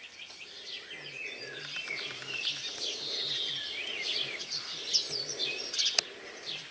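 Several birds chirping and singing at once, short overlapping calls and trills throughout, over a faint low hum, with one sharp click about six seconds in.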